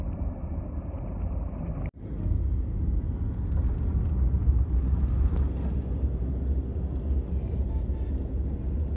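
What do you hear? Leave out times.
Steady low engine and road drone inside a moving car's cabin, with voices talking now and then.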